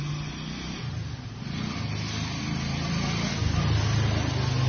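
A motor vehicle's engine running with a low, steady hum that grows louder toward the end.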